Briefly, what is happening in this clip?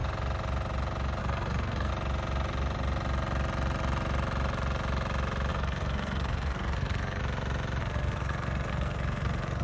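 Small engine of a walk-behind twin-drum vibratory roller running steadily with a rapid pulsing beat while it compacts gravel.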